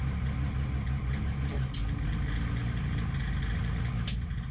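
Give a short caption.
Turbocharged Toyota 2JZ inline-six in a drag-race Celica, heard from inside the car.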